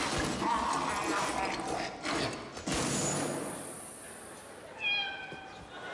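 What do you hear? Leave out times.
A clown's wordless vocal sounds.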